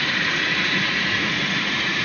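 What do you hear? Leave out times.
Kato N scale model container train running on the track.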